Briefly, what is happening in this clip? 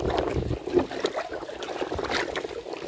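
Choppy sea water splashing and lapping against the hull of a small wooden outrigger boat in irregular surges, while a gillnet is hauled in over the side by hand.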